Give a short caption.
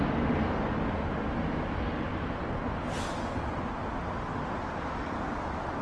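Jet engine noise of a Boeing 777-200ER climbing away after takeoff: a steady, even rumble that slowly fades as the airliner recedes.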